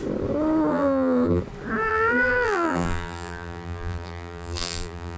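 Sleepy toddler whining twice on being woken: two drawn-out moans, each rising then falling in pitch, the second higher. Two short breathy hisses follow near the end.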